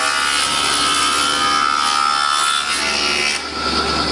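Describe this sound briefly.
Spindle moulder running, its spinning cutter block shaping solid wood fed past it against a template: a steady machine whine under the rasp of the cutter in the wood.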